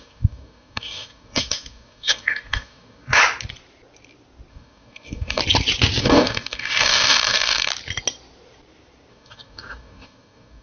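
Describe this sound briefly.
Close-up ASMR handling of slime ingredients: soft scraping of pressed eyeshadow with a small tool.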